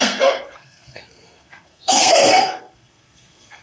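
A person coughing twice: a short cough just after the start and a louder, longer one about two seconds in.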